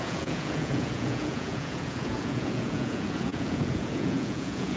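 Heavy rain pouring down steadily, a dense even hiss with a low rumble underneath.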